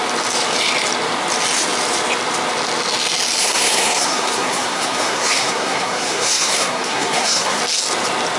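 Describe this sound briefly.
White athletic tape being pulled off the roll, torn and smoothed onto a wrist: a scattered series of short rasping rips and rubs, a couple of them longer, over steady room noise.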